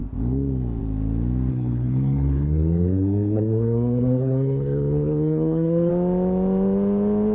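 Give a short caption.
Kawasaki Ninja H2's supercharged inline-four idling steadily.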